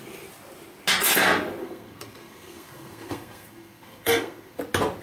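Sheet-metal top cover of a NIBE Biawar Pellux 200 pellet boiler being worked loose by hand. A metallic scrape and clatter comes about half a second in, then a few short sharp clicks of metal on metal near the end.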